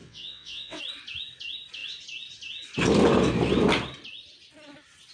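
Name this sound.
bird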